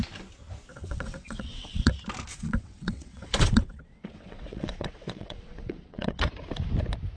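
Glass-paned French door being handled, with clicks and knocks, then pulled shut with a thump about three and a half seconds in, followed by footsteps on a brick patio.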